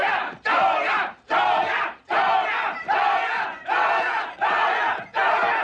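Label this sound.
crowd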